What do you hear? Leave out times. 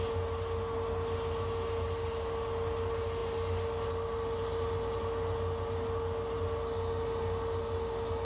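Laser cutter running while it engraves a wooden sheet: a steady machine drone with a constant mid-pitched whine and a low hum underneath.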